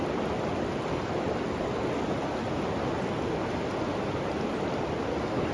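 Steady rush of fast-moving river water running over rocks.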